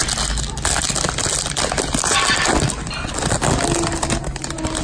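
Foil baseball card pack wrapper crinkling and crackling as it is handled, a dense irregular run of crackles.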